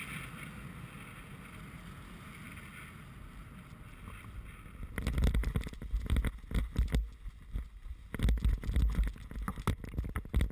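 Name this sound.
paramotor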